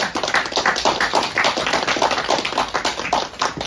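Small audience applauding: a quick run of separate hand claps that thins out and dies away near the end.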